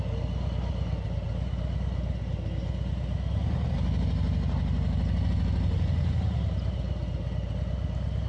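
Motorcycle engine running at low speed as the bike rolls slowly through a parking lot, a steady low rumble that swells a little for a couple of seconds midway.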